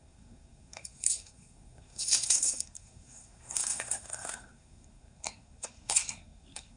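A garlic clove being crushed in a metal garlic press: a few short crunching, rustling bursts, the loudest about two and a half seconds in, then several light clicks and scrapes as a knife scrapes the pressed garlic off the press.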